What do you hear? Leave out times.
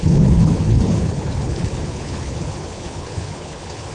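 Steady rain.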